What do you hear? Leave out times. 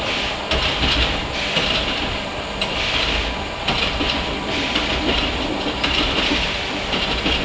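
NOHAB 100-series diesel railcar running along the line: a steady engine and rolling noise, with repeated clicks of the wheels over rail joints.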